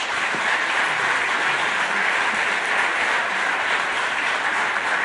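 A large audience applauding, a dense, steady clapping that holds at an even level throughout.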